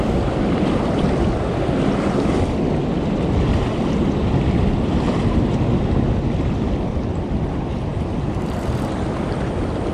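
Fast river current rushing steadily below a dam, with wind buffeting the microphone.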